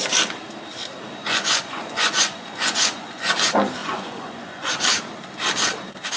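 Kitchen knife slicing radishes thinly on a bamboo cutting board: a run of short chopping taps at an uneven pace, many coming in quick pairs.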